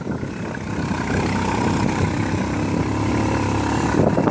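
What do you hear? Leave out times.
Motorcycle engine running as the bike rides over a rough dirt track, its pitch drifting up and down with the throttle, over loud rumbling noise from wind and the bumpy road.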